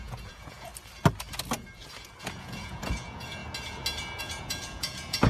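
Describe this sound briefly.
Railroad grade-crossing warning bell ringing rapidly while the gates are down, with several sharp knocks and thumps over it.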